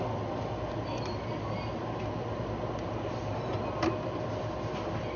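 Steady mechanical hum and hiss of convenience-store machinery, with a few light clicks and one louder knock about three and a half seconds in.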